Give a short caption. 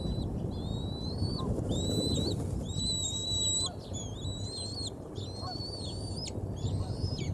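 Bald eagle nestling squeeing.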